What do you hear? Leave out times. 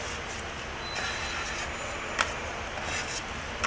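Steady workshop background noise.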